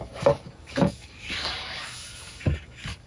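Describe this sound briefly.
Cardboard box lid being slid up off its base with a soft scraping rub.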